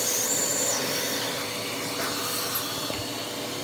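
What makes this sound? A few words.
vacuum cleaner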